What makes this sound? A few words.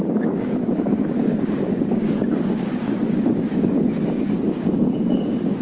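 wind noise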